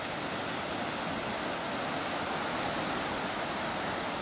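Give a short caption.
Ocean surf.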